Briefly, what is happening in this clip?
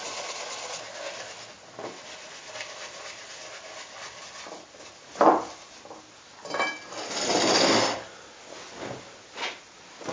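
Bristle brush scrubbing a wet, soapy leather knife sheath into a lather.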